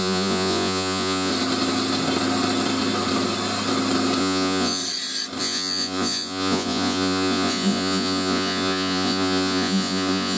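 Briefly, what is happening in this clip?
Wood lathe running with a steady motor hum while a hand-held turning tool cuts the spinning wood, a rough scraping hiss of the cut.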